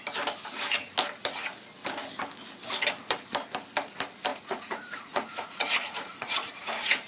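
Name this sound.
spatula stirring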